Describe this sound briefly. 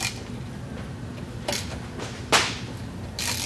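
Hand ratchet on an extension with an Allen socket, loosening transmission cover bolts.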